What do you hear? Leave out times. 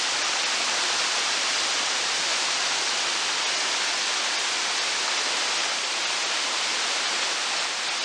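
Waterfall pouring and splashing down a rock face: a steady, loud rush of water.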